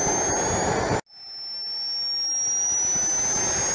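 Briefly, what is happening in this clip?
Radio-controlled model jet's small turbine engine spooling up, its whine rising steadily in pitch.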